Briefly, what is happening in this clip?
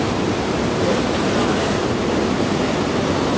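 Steady, even running noise of a long KONE escalator being ridden: a continuous rumble and hiss from the moving steps and handrail, with no distinct clicks or knocks.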